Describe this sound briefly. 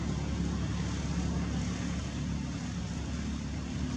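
Motor traffic: a vehicle engine running with a steady low hum.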